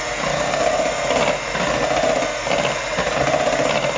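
KitchenAid electric hand mixer running, its beaters whisking thick red velvet cake batter in a stainless steel bowl. The sound swells and dips about once a second as the beaters move through the batter.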